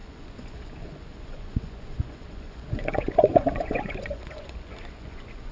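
Muffled underwater sound heard through a camera housing: two dull knocks, then about a second and a half of bubbling and crackling from air bubbles in the water.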